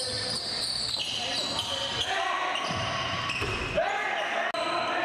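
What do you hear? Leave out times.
Basketballs bouncing on a hardwood gym floor during play, with players' voices calling out, echoing in a large hall.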